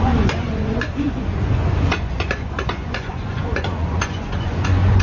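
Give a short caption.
Two metal spatulas scraping, tapping and clacking against a large flat steel frying pan as egg and squid are chopped and turned on it, a quick irregular run of sharp clicks.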